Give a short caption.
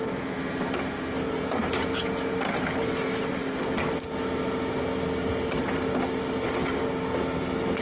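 John Deere compact utility tractor's diesel engine running steadily while its backhoe digs out and pries at a tree stump, with scattered sharp cracks and knocks of roots and wood breaking and the bucket striking the stump.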